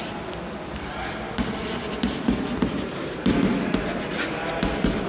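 Chalk writing on a blackboard: scratching strokes broken by several sharp taps of the chalk against the board.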